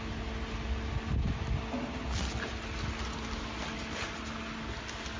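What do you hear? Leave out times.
A steady machine hum with a constant low tone, with scattered short clicks and rustles of plastic packaging film being cut and handled while it is threaded into a vertical packing machine.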